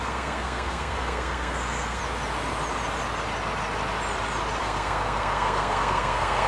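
Class 35 Hymek diesel-hydraulic locomotive approaching with a train, its Maybach engine growing steadily louder over the last few seconds. A few faint bird chirps sound above it.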